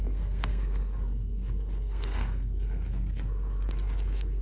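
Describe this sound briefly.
Close-up handling noise: a fabric doll dress rustling and scraping as hands pull it off and onto a plastic fashion doll, with small irregular clicks, over a steady low hum.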